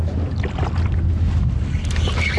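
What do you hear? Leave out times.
Water sloshing against a kayak's hull and outrigger float, with a steady low rumble of wind on the microphone and scattered small clicks.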